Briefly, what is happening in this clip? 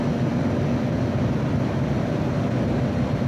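Steady city hum heard from high above the street: a continuous rumble of distant traffic with a low, even hum running through it.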